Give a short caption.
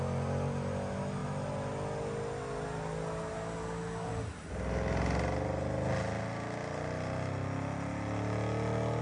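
Audi RS6 C8's twin-turbo 4.0 V8 through an Akrapovic titanium exhaust with sports cats, at full load on a chassis dyno, rising steadily in pitch during a dyno pull.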